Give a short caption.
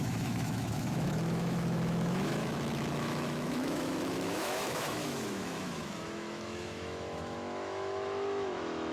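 Chevy Nova drag car doing a burnout: engine held at high, steady revs with the rear tyres spinning and squealing.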